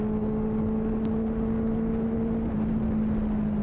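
Benelli 600i inline-four motorcycle engine droning steadily at cruising speed, its pitch edging slightly upward, over a steady rush of wind and road noise.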